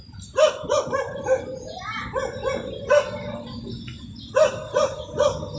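A dog barking repeatedly, short high barks in bunches of two or three.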